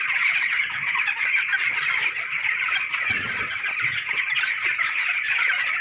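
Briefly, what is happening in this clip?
A large flock of young broiler chickens calling all at once, a steady, dense, high-pitched chorus of overlapping cheeps.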